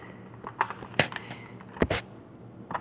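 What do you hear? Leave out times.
Plastic Lego bricks and minifigures clicking and tapping against a Lego baseplate in many irregular sharp clicks as they are moved about by hand. A child's breathy, hissing mouth noises and short vocal sounds come in now and then.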